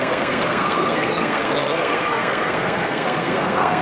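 Crowd of spectators chattering, many voices overlapping into a steady murmur with no single speaker standing out.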